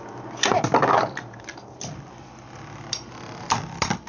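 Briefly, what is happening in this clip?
Beyblade spinning tops battling in a plastic bowl stadium: repeated sharp clacks and clatters as they strike each other and the bowl wall.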